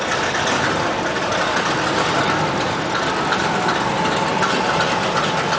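Engines of classic cars idling as they creep past in a slow street cruise, a steady mixed engine noise with no break.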